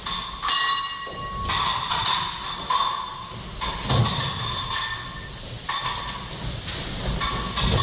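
Steel fencing blades clashing during a bout: a run of sharp metallic clicks, each ringing briefly, coming irregularly every half second to a second.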